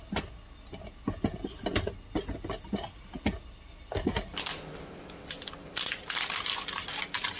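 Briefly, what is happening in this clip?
A few scattered sharp clicks.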